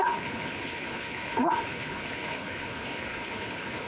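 A dog yipping twice: two short, high yelps about a second and a half apart, the second sweeping sharply up in pitch.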